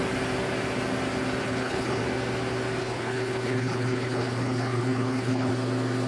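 Hardinge HC chucking lathe running under power: a steady motor and drive hum at one unchanging speed.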